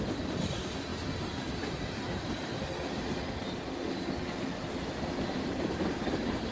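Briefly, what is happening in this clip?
Norfolk Southern mixed freight train's cars rolling past close by: a steady rumble of steel wheels on rail with continuous clickety-clack.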